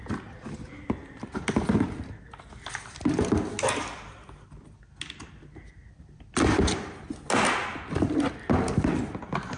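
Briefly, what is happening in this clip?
Polymer parts of a Roni pistol-carbine conversion kit handled on a wooden table: irregular clicks, knocks and clatter.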